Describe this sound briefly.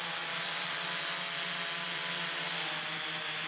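Multirotor camera drone's electric motors and propellers running steadily in flight, a continuous buzzing whine of several close, slightly wavering tones over a hiss.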